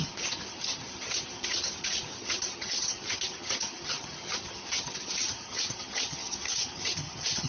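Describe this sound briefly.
Hand floor pump inflating a bicycle tire through a hose clipped onto the valve: a quick, even rhythm of pump strokes, each a short sharp click and puff of air, with a few dull knocks along the way.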